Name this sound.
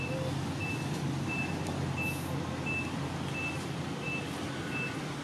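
reversing alarm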